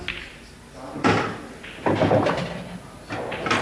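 Pool cue striking the cue ball with one sharp click a little over a second in, followed by balls rolling and knocking on the table as a yellow is potted, with more clicks near the end.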